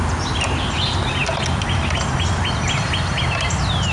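A small bird chirping outdoors, a quick run of short repeated notes about four a second, then a falling whistle near the end, over a steady low rumble of open-air noise. A few light metallic clicks come from the tool on the carriage nuts as they are tightened.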